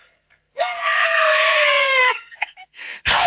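A man screaming into a microphone: one long, high cry of about a second and a half that falls slightly in pitch, followed near the end by a second loud shout.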